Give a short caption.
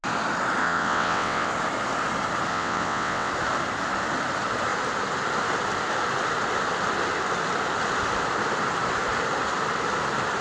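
Muddy floodwater rushing in a swollen stream after heavy rain.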